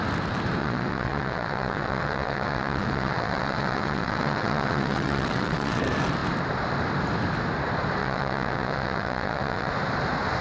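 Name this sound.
wind noise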